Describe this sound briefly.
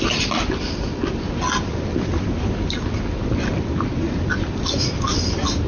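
Close-up eating sounds of a person chewing a McDonald's chicken nugget: scattered short wet mouth clicks.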